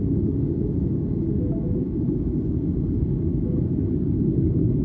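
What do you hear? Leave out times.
Steady low rumble of a jet airliner in flight as heard inside the passenger cabin: engine and airflow noise.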